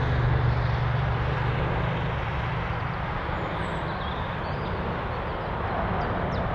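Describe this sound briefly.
Jet engines of an Airbus A320-family airliner touching down and rolling out on the runway.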